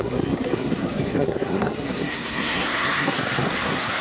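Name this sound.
skis on snow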